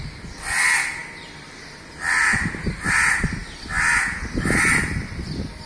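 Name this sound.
crow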